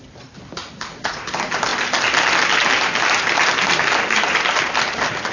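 Audience applauding: a few scattered claps about half a second in, building quickly to full applause that fades near the end.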